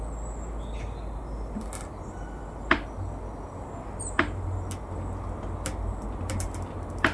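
Three sharp clicks a second or two apart, with a few fainter ticks, as a tire plug insertion tool forces a rubber repair strip through a puncture in the tread.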